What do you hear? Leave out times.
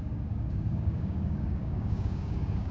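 Low-floor city bus heard from inside the passenger cabin.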